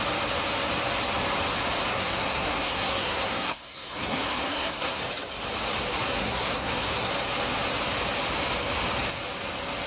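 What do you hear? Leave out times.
Solar panel dismantling line running.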